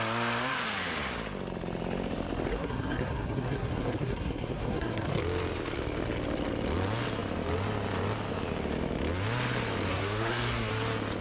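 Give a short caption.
Petrol pole saw, a chainsaw on an extension pole, working through branches: the engine sits at a fast idle and is throttled up again and again, its pitch climbing and dropping back in about seven surges.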